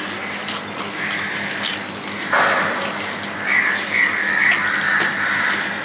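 Fingers mixing rice and curry on a steel plate, with small clicks against the metal. About two and a half seconds in, a steady rushing noise starts and runs on under it.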